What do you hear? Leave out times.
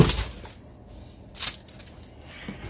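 Car door being unlatched and opened, heard from inside the cabin.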